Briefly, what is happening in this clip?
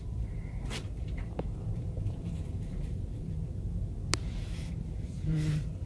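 Low, steady rumble of a car's engine and tyres heard from inside the cabin as it drives slowly, with a few scattered clicks and knocks.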